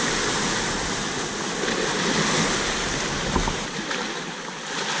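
Shallow surf washing and splashing around a landed shark as it is held in the wash, a steady rush of water with one brief knock a little past halfway.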